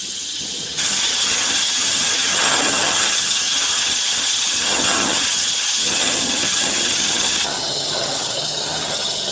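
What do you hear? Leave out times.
Steady hiss of a gas torch flame, while hot steel screws are dipped into a glass jar of oil to blacken them.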